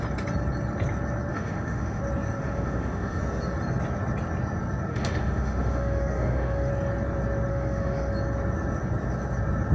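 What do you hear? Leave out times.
Komatsu PW140 wheeled excavator working as it loads a dump truck, its diesel engine running steadily with a faint whine.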